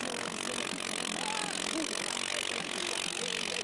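ATV (quad bike) engine running hard under load as it churns away through deep snow, its wheels throwing up snow.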